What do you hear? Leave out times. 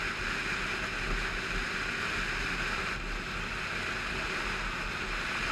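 Onboard sound of a motorcycle cruising at road speed: a steady engine drone mixed with wind rushing over the microphone.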